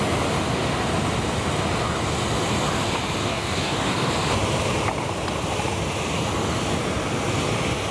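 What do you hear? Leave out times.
Steady rushing of water pouring over a lake's overflow weir, loud enough to drown out a voice.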